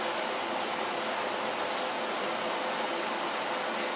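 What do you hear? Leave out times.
Steady hiss of rain on the shop roof, with a TIG welding arc running on thin sheet steel beneath it and a few faint ticks.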